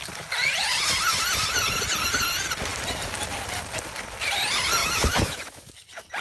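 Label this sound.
RC car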